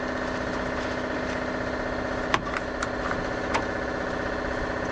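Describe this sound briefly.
A motor running steadily with a constant hum of several held tones, over scattered clicks and knocks of the truck's plastic and metal front grille parts being handled and fitted.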